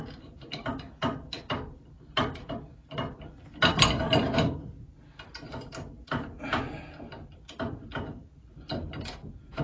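Pipe wrenches tightening a threaded 2-inch steam pipe joint: irregular metal clicks and rasps as the wrench jaws slip back and bite again on the pipe. There is a longer grinding stretch about three and a half seconds in.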